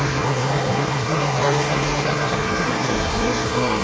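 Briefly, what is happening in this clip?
Mazda MX-5's four-cylinder engine pulling at a steady speed, under constant wind and tyre noise.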